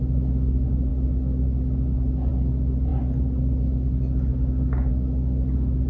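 Steady low electrical hum, with a few faint light scrapes and ticks of a toothpick dabbing oil paint onto a small model part.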